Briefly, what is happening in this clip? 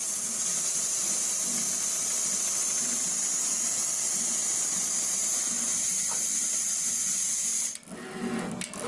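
Automatic CNC pattern sewing machine stitching steadily along a template, with a constant high hiss.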